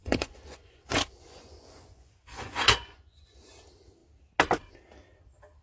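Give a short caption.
Scattered clicks, knocks and scrapes from a plastic butter tub and a non-stick frying pan being handled.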